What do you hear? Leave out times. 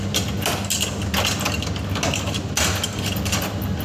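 Repeated clicks, knocks and rattles of a metal lever door handle and lock being worked, over a low steady hum.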